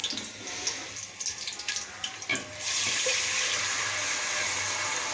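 Dry fruits and spices crackling in hot oil and ghee in an aluminium pot. After a knock about two and a half seconds in, jaggery syrup is poured into the hot pot, making a steady pouring rush.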